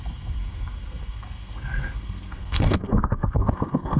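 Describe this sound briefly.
Water sloshing and knocks from a plastic bucket being handled.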